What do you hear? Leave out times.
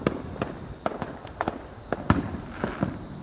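Fireworks and firecrackers going off in quick, irregular succession: a dozen or so sharp bangs and pops.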